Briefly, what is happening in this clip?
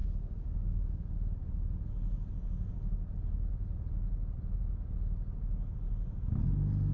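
Car driving, heard from inside the cabin: a steady low rumble of engine and road noise.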